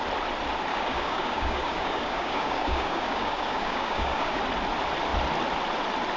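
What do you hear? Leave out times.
Small freestone mountain stream running over rocks: a steady rush of flowing water.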